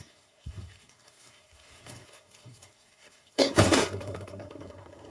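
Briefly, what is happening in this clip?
Kitchen handling sounds as a mackerel is moved on a wooden cutting board.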